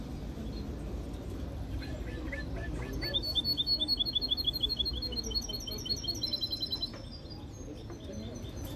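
A small cage bird singing a fast trill of short repeated chirps for about four seconds, over low background chatter; a short toot sounds near the end.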